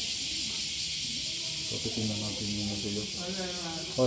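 A steady high-pitched hiss runs throughout without change. From about halfway in, people's voices are heard faintly over it.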